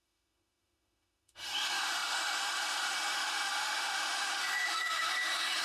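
Silence, then about a second and a half in a Makita trim router switches on and spins up to a steady whine. From about halfway an added sharper tone joins and it gets slightly louder as the spinning bit is pushed up through a thin MDF plate to make a zero-clearance opening.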